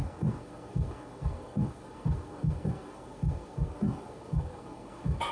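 A person chewing food close to the microphone, heard as dull, low thuds about two or three times a second, unevenly spaced.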